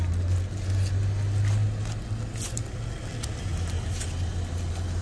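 Low rumble of a vehicle engine that fades near the end, with a few crisp crunches of a knife slicing through pineapple rind.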